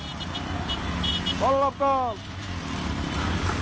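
Small three-wheeled auto-rickshaw (tuk-tuk) engines running as a column of them passes close by, a steady low drone. A man shouts twice about two seconds in, and short high beeps repeat during the first second or so.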